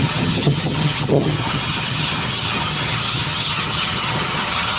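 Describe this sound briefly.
Acetylene brazing torch burning with a steady hiss of the flame.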